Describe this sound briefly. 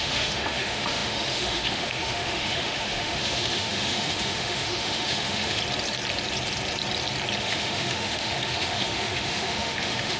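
Onions, garlic and shallots sizzling in hot oil in a nonstick Scanpan frying pan, stirred with a plastic spatula, the sizzle crackling steadily as green chilies and green tomato go in; a faint steady hum runs underneath.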